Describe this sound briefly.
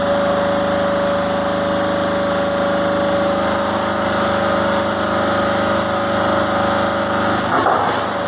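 Donkey engine driving the hydraulic tipping gear runs steadily with a held whine as the container is raised.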